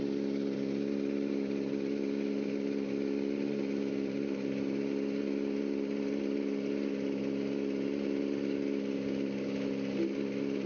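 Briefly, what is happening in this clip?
2009 Kawasaki Ninja ZX-6R's inline-four engine running through a Competition Werkes aftermarket exhaust.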